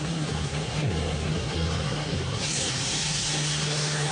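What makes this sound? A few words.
steam locomotive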